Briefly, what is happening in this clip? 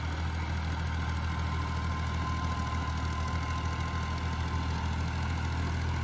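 Farm tractor's diesel engine running steadily under load while it pulls a rotavator that tills the soil, with a steady whine above the engine. It grows louder as the tractor draws near.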